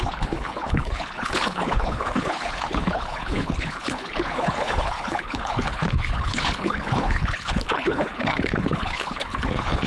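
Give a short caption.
Kayak paddle strokes in calm water: irregular splashes and drips as the blades dip and lift.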